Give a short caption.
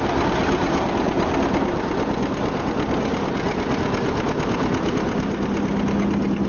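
John Deere 70 two-cylinder tractor engine running steadily under load while pulling a three-bottom plow through the soil.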